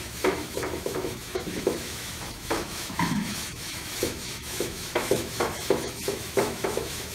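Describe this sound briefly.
Whiteboard eraser rubbing across a whiteboard in many short, repeated strokes, faint.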